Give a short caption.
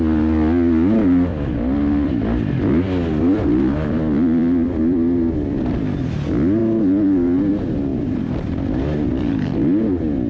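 Motocross dirt bike engine ridden hard around a track, revving up and falling back over and over as the throttle opens and closes.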